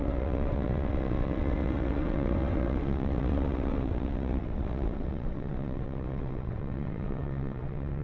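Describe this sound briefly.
Bajaj Dominar 400's single-cylinder engine pulled hard through the gears.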